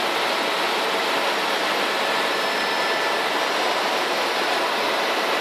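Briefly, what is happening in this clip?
Helicopter cabin noise heard from inside the cockpit in flight: a loud, steady rush of engine and rotor with a few faint, steady whining tones on top.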